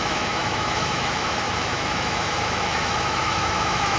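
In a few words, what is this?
diesel locomotive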